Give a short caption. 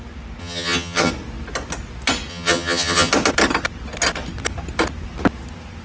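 Irregular metal clicks and clinks, some in quick little runs, as a steel suspension bracket is snapped into place and its nuts and bolts are fitted by hand.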